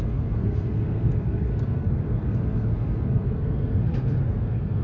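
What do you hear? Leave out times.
Airbus A350 cabin noise heard from a window seat in flight: a steady low rumble of airflow and engines.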